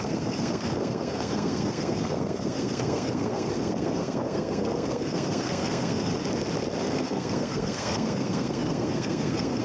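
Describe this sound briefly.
Strong wind buffeting the microphone over a steady rush of choppy sea and spray, with no let-up.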